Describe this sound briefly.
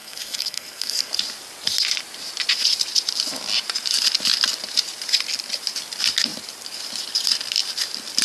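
Paper being folded and creased by hand against a wooden tabletop: irregular rustling and scraping.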